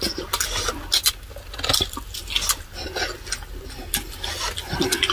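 Close-miked chewing and lip-smacking of people eating a meal: a run of short, wet clicks, with one sharper click about a second in.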